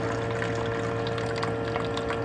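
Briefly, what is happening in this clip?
Rinse water pouring off a glass beaker of silver powder into a plastic bucket, a steady trickle, with a steady hum underneath.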